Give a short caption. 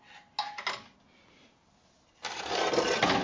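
A few light metal clinks.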